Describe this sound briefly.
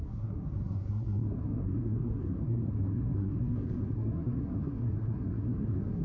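Car driving, heard from inside the cabin: a steady low rumble of road and engine noise.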